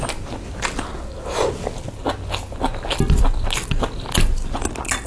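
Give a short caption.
Close-miked chewing and wet mouth sounds of a person eating mutton boti (intestine) with khichdi, a continuous run of small clicks and smacks.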